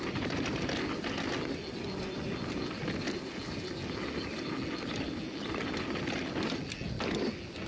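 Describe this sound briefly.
Mountain bike descending a fast dirt trail: steady tyre and wind noise, with sharp knocks and rattles from the bike over bumps and a few brief squeaks.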